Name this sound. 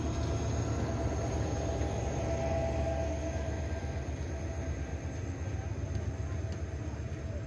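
train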